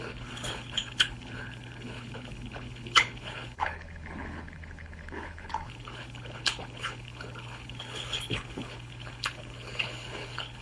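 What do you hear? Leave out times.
A person chewing watermelon with the mouth close to the microphone: faint, scattered wet smacks and clicks over a low steady hum.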